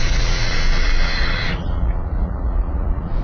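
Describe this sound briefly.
Draw on a freshly dripped atomizer fired at 60 watts, 0.36 ohms.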